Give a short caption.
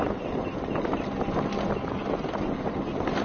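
Wind rushing over the microphone on a moving motorbike, with the motorbike engine running underneath.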